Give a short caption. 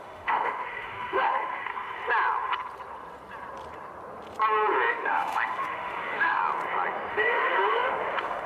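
Formation of BAE Hawk T1 jets flying past with their Rolls-Royce Adour turbofans.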